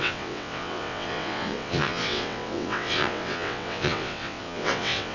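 Knife cutting raw chicken escalopes into small pieces, with a light knock of the blade about once a second.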